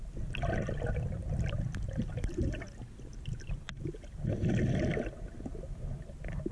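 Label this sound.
water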